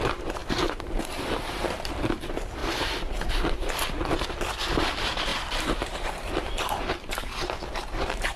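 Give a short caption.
Shaved ice being bitten, chewed and squeezed in bare hands: dense, irregular crunching and crackling throughout.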